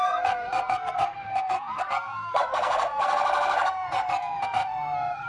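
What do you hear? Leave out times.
Several police vehicle sirens sounding at once, overlapping slow wails and fast yelping warbles that sweep up and down in pitch.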